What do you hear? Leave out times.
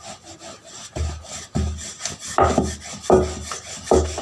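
Wooden rolling pin rolling out dough on a wooden board.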